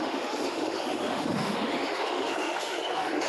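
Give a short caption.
Outdoor park ambience.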